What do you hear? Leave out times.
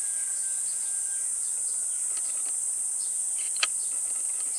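Steady high-pitched insect drone with scattered bird chirps over it, and three sharp clicks. The departing airliner's engines are not clearly heard.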